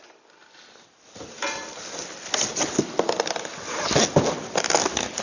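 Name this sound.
cardboard box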